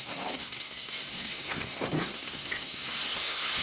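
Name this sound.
hiss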